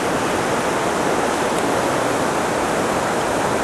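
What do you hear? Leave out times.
Fast-flowing river rapids rushing steadily.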